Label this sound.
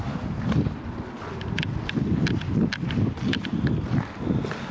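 footsteps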